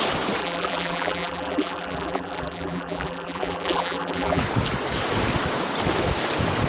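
Rushing whitewater of a river rapid heard from a packraft, with wind buffeting the microphone and scattered splashes of the paddle blade dipping into the water.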